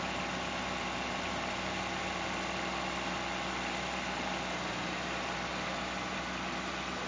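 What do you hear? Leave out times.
2004 John Deere 2210 compact tractor's Yanmar 1.0 L three-cylinder diesel engine running steadily.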